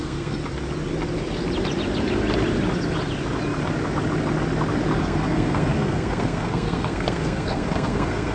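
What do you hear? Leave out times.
Hooves of a team of carriage horses clip-clopping on an asphalt road.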